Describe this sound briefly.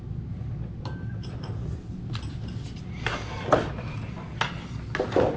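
Metal stirring sticks and glassware clinking and tapping now and then as they are handled and set down on a table, a few sharper knocks among them, over a steady low hum.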